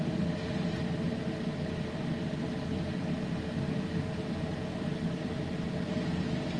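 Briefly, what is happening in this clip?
Cream cheese wontons frying in a pan of shallow oil: a steady sizzle over a constant low hum.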